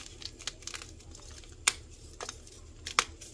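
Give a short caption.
Hands crushing dyed chalky powder blocks in a metal bowl: irregular sharp crunches and crackles as the blocks break apart and crumble, over a faint steady low hum.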